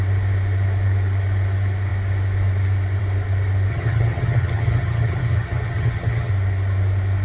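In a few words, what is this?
fan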